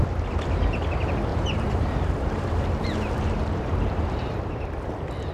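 Steady wash of sea and wind on the coast, with a few faint, short, high bird calls between about a half and three seconds in.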